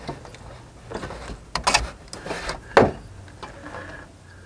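Scattered clicks and knocks of a plastic replacement CHS (coolant heat storage) water pump for a 2009 Toyota Prius being handled and pushed into place against its mounting. One sharp knock about three seconds in is the loudest.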